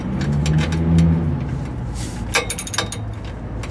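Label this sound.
wrench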